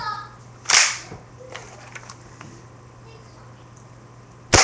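Two sharp plastic clacks from a clear plastic Smith & Wesson spring airsoft pistol being handled, about half a second in and again near the end.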